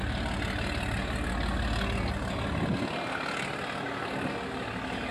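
A fishing boat's diesel engine running with a low, even throb, dropping away about halfway through.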